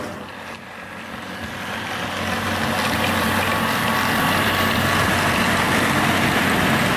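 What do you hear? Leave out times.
HO-scale model freight train, headed by several diesel locomotives, running slowly past.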